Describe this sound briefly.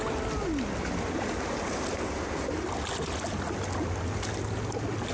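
Wind on a phone microphone with water lapping and splashing as a tandem sit-on-top kayak is paddled, the paddle blades dipping now and then.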